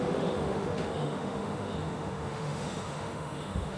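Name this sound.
locomotive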